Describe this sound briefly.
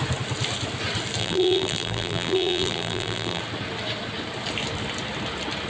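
Pressure-washer jet hissing steadily as it sprays against the steel underside of a raised tipper lorry body.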